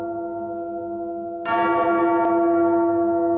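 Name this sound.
bell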